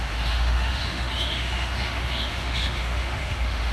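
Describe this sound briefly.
Farm tractor's engine running steadily at a distance as it ploughs, a constant low hum.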